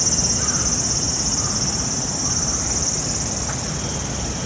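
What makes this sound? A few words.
cicada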